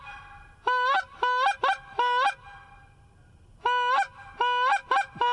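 Hand-blown goose call sounding Canada goose honks: two runs of quick honks, each note breaking upward in pitch, with a pause of just over a second between the runs.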